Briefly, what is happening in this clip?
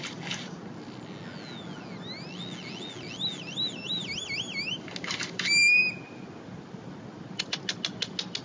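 Great-tailed grackle calling: a falling whistle turns into a warbling whistle that rises and falls several times.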